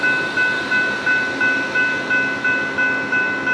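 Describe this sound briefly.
Grade-crossing warning bell ringing in a steady, even beat while a passenger train's bilevel cars roll past, gathering speed as the train pulls out.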